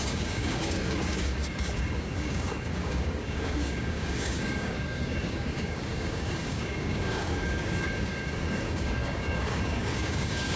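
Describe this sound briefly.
Freight train cars rolling past: a steady rumble of steel wheels on rail with scattered clicks at the rail joints and a thin steady high whine over it.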